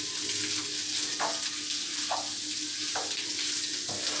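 Squid and onion filling sizzling in a frying pan over a gas burner while a wooden spoon stirs it, with short scrapes and knocks of the spoon among the steady sizzle.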